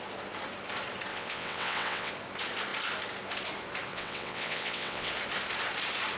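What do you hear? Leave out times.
A plastic powder packet crinkling and rustling in the hands as mango flavour powder is shaken out of it into a tub of milk.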